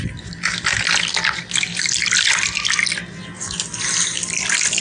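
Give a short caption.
Soft sand-cement block crumbling in the hands, its crumbs and grit splashing and dripping into a basin of water in irregular bursts, with a faint steady low hum underneath.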